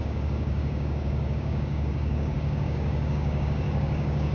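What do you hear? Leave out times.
Diesel passenger train running along the track, heard from an open carriage window: a steady, loud, low rumble of the wheels and engine.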